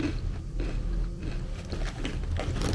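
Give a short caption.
Seaweed-and-salt potato chips being chewed, a quick run of small crunches.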